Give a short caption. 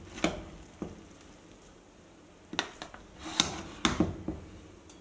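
Steel ladle and spatula clinking and scraping against the rim and sides of an aluminium pressure cooker as cooked biryani rice is turned over from the bottom up. Scattered sharp clinks come in small clusters, with soft rustling of the rice between them.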